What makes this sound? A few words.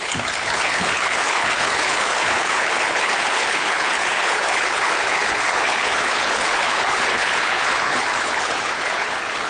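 applause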